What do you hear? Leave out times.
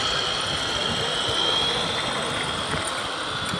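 Radio-controlled model truck driving.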